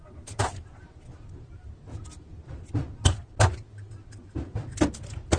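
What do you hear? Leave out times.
Objects being handled and set down: a run of sharp clicks and knocks over a steady low hum and hiss.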